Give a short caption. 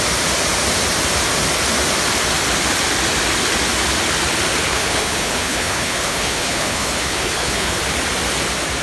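Steady rush of water from a waterfall, an even hiss with no breaks.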